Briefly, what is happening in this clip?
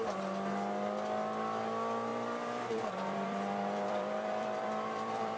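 In-cabin sound of a Volkswagen Golf II GTI 16V rally car's 16-valve four-cylinder engine revving hard through the gears. Its pitch climbs and drops back at each upshift.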